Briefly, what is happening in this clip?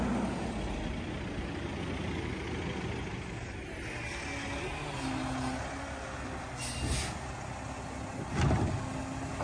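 Mack automated side-loader garbage truck working a recycling pickup.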